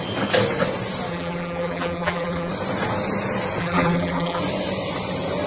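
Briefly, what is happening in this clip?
Komatsu crawler excavator's diesel engine running steadily as it digs, with scattered sharp metallic clanks and knocks from the bucket and arm.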